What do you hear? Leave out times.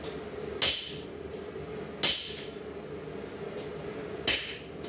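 Striker's sledgehammer hitting hot steel held on an anvil, forging tongs.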